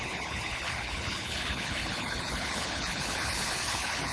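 Steady wind buffeting the microphone over the hiss of traffic on a wet, flooded road.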